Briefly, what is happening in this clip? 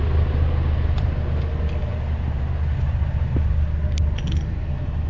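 A car engine idling with a steady low hum, with a couple of faint clicks.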